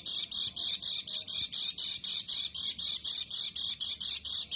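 Kecial kuning white-eye giving a fast, unbroken run of high, harsh chattering notes, about nine a second: the 'ngeker' call used as therapy audio for other birds.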